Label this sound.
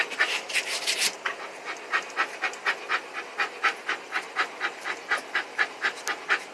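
dog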